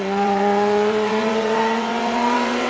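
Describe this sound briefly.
Extreme Speed Motorsports Ferrari GT race car's V8 accelerating, heard onboard.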